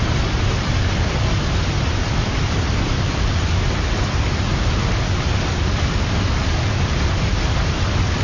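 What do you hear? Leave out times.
Large waterfall: a loud, steady rush of falling water, deepest in the low range, with no change throughout.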